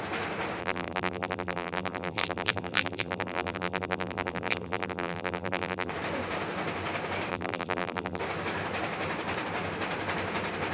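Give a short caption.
Steady rushing background noise.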